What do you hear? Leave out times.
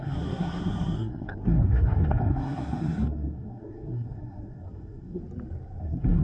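Scuba diver breathing through a regulator underwater: bursts of exhaled bubbles rumbling and gurgling, alternating with short hissing inhalations.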